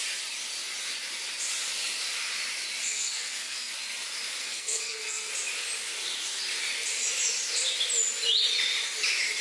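Tropical forest ambience: a steady high drone of insects with short bird chirps, and a louder run of bird calls about eight and a half seconds in.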